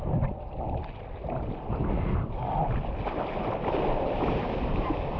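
Ocean surf and water sloshing close to the microphone, with wind buffeting it: a dense, rushing noise with a heavy low rumble that grows louder about half a second in.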